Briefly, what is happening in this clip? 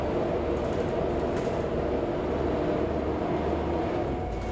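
Interior of a Plaxton President double-decker bus on the move: the engine and cooling fan run loudly and steadily, with a whine that rises and falls as the bus accelerates and eases off.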